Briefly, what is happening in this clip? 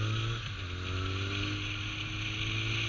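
Kawasaki ZRX1200's inline-four engine heard from the rider's seat while it is ridden along a winding road, with steady wind noise on the microphone.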